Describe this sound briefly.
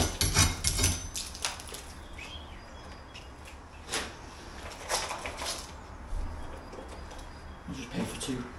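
A steel bar knocking and prying out brick and hard sand-and-cement mortar above a door frame.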